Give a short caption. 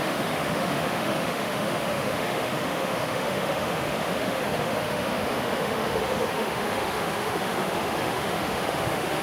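Rushing water of a rocky mountain stream tumbling over small cascades: a steady, even noise.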